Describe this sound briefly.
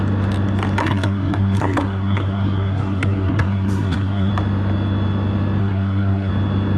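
Steady low machine hum with a faint high whine throughout. Over it, a clear plastic blister pack and sensor cassette crackle and click as they are handled.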